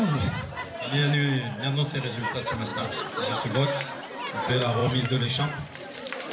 Rue du Pere Boiteau, Réunion - 20200705 1441-1510 remise de l-ercharpe du maire de CILAOS
20200705_1441-1510_remise_de_l-ercharpe_du_maire_de_CILAOS
La Réunion, France